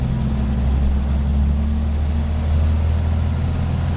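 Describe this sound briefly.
A Scania N94UB bus's nine-litre five-cylinder diesel engine drones, heard from inside the passenger saloon as the bus drives along. Its low note steps down and picks up again several times as the bus changes speed. Road and tyre noise run beneath it.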